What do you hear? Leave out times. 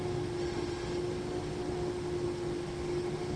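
PVC panel extrusion line machinery running.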